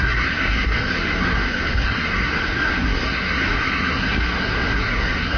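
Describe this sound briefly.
Yamaha Grizzly ATV engine running steadily at trail speed, heard from on board. Its pitch rises and eases a little as the throttle changes, over low irregular knocks from the machine jolting on the rutted snow.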